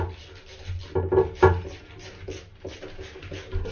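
A hand screwdriver turns a long screw with a washer through the back of a ceramic toilet cistern into the wall. It makes short rasping scrapes in quick, uneven succession as the screw is driven home.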